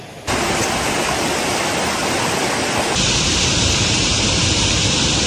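Steady rushing of a mountain river, an even wash of water noise that starts abruptly about half a second in. A brighter hiss joins about three seconds in and drops out near the end.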